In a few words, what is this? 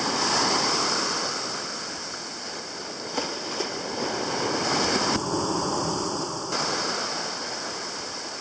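ocean surf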